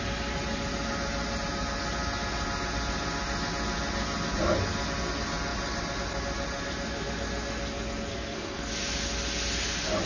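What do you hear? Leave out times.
Summit Smartcut 24-4 x 80 CNC combination lathe running with its spindle and chuck turning.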